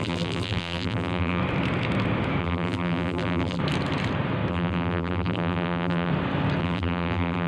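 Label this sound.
ambient noise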